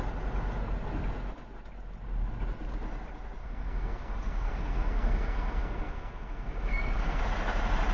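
Semi truck's diesel engine running with steady road and cab noise, heard from inside the cab as the truck rolls slowly.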